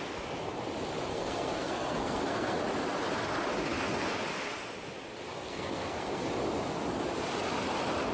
Agiofaraggo Canyon Footpath, Festos, Greece - Waves on pebbles in Agiofarago
The interaction of the water with the pebbles has been captured in this recording.